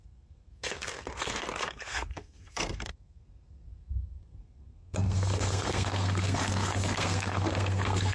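Brown paper mailer bag crinkling and tearing as it is ripped open by hand, starting about five seconds in over a low steady hum. Before it come a few short bursts of crinkling.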